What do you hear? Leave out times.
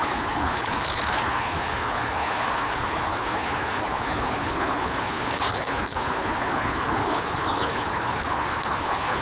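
Steady outdoor background hiss.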